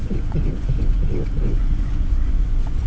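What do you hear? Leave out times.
A dog licking and lapping whipped cream out of a paper cup.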